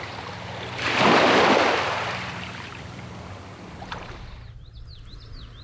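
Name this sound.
waves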